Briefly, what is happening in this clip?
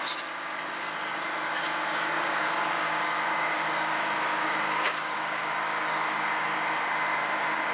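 Antique Frick circular sawmill running.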